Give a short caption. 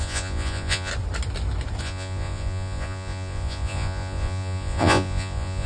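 Scattered small clicks and taps of a screwdriver turning terminal screws and wires and a plastic lamp holder being handled at a metal ceiling electrical box, over a steady low rumble.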